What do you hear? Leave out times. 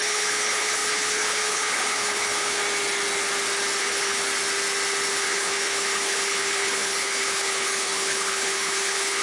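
Kawasaki Ninja ZX-10R's inline-four engine running at high revs at speed, a steady high-pitched drone over heavy wind rush.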